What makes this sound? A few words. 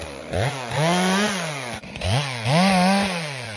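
chainsaw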